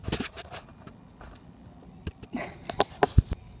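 Scattered knocks and clicks with faint rustling, the loudest a quick run of sharp knocks about three seconds in.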